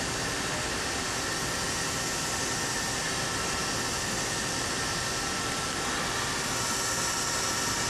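Mori Seiki NH4000 DCG horizontal machining center running: a steady machine hum and hiss with a few faint steady tones.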